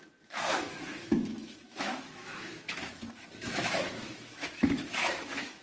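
A shovel scraping and scooping wet concrete topping mix, with pails knocked and set down. It comes as a series of separate scrapes and knocks, about one every second.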